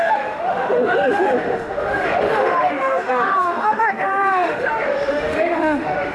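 Several people talking at once: overlapping conversational chatter among a small group, with no single voice standing out.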